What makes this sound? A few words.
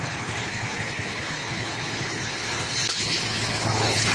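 vehicle engine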